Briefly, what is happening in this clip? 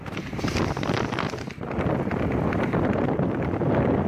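Wind buffeting the microphone as it moves fast alongside a galloping horse, mixed with the horse's hoofbeats on the road.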